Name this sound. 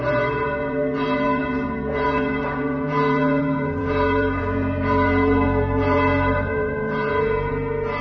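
church bell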